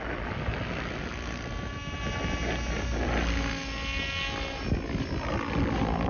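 Protos 770X Evo electric RC helicopter in flight, its rotors and motor whining with the pitch shifting as it manoeuvres. Gusts of wind hit the microphone.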